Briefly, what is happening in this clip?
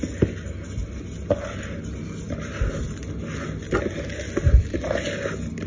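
Washed kaima rice being tipped from a plastic bowl into an aluminium pressure cooker, a hand scraping the grains out: irregular scrapes, patters of falling grains and light taps against the cooker.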